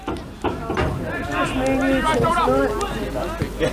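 Footballers and spectators calling out across an open pitch, including one longer held shout in the middle, with one sharp knock about a second in.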